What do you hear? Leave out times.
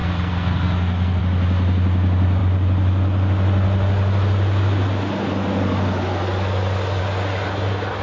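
Scania R500 truck's V8 diesel on a straight-pipe exhaust, a deep steady drone as the truck drives past under load.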